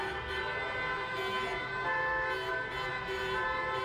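Several car horns honking at once, long and overlapping as steady tones, over the low rumble of traffic: celebratory honking from a car convoy.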